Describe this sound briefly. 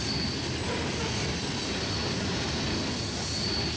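Coal hopper cars of a freight train rolling past at speed: a steady, loud rumble and clatter of steel wheels on rail, with brief high wheel squeals now and then.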